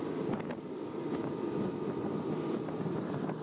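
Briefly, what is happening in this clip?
Outboard motor running steadily under load, pushing a barge along at a constant speed, with a steady engine hum.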